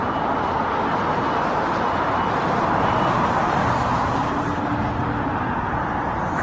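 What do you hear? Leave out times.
Steady road traffic noise from cars driving past, swelling a few times as vehicles go by.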